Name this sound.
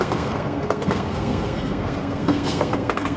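freight train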